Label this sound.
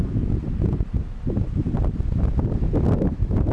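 wind noise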